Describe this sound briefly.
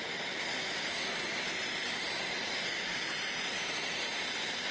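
Handheld gas blowtorch burning with a loud, steady hiss, its flame held on a plastic-packaged integrated circuit chip to burn the package off.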